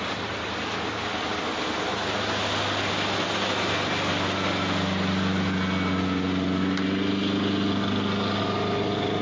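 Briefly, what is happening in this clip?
Sea Ray 175 bowrider's sterndrive engine running under way, mixed with a steady rush of water and wind noise.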